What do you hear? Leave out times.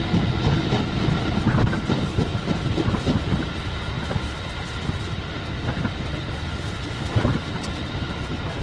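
Running noise inside a JR 117-series electric train's passenger car, with wheels clacking over rail joints in quick succession. The audio is sped up fourfold.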